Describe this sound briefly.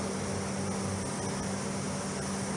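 Paint spray booth's ventilation fans running: a steady rush of air with a constant low hum.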